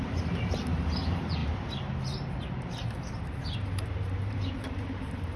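A small bird chirping repeatedly, with short downward-sliding chirps about one or two a second, over a steady low hum.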